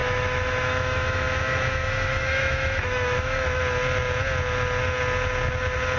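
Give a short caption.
Racing sidecar outfit's engine at full race pace.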